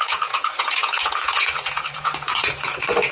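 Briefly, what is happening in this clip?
A spoon stirring egg yolk and instant coffee in a small bowl, with rapid clicks and scrapes against the bowl's sides.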